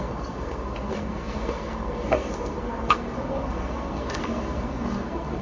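Fingers handling and tapping an ice cube close to the microphone: two sharp clicks about a second apart near the middle, with a few fainter ticks, over a low steady hum.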